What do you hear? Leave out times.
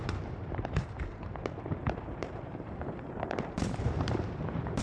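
Aerial fireworks display.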